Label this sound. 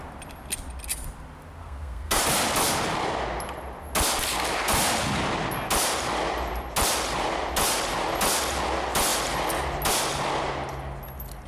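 pistol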